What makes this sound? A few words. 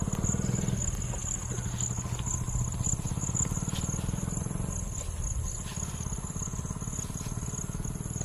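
insects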